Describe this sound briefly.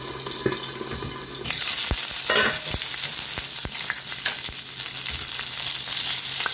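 Whole alewives frying in a cast-iron skillet.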